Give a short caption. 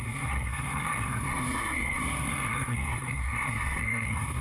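Motorcycle engine running at speed.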